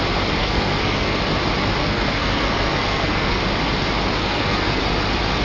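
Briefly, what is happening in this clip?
Steady even hiss with a faint low hum underneath, unchanging throughout.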